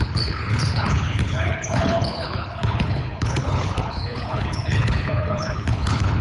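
Basketballs bouncing over and over on a hardwood gym floor during dribbling and shooting drills, with players' voices in the background.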